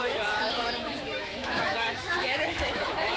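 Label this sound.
crowd chatter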